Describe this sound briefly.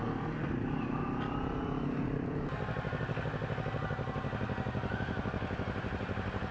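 Motorcycle engines running under way, the nearest the CFMoto 400NK's parallel-twin engine through an aftermarket muffler, with other bikes close by. The pitch rises and falls again and again with throttle and gear changes.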